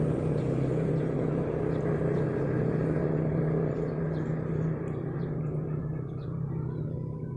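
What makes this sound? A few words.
engine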